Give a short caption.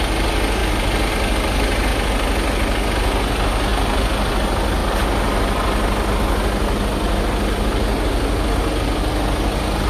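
Scania R truck's diesel engine idling steadily.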